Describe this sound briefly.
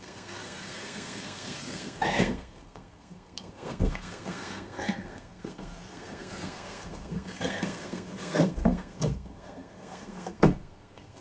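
A foam-wrapped banjo case being worked out of a long cardboard box.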